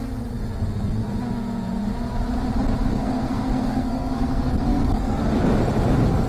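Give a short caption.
Brushless motors and propellers of a Force 1 F100 Ghost (MJX Bugs 3) quadcopter running as it flies, heard from on board.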